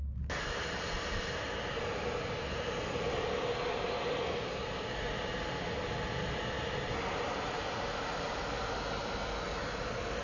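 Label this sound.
hot-air blower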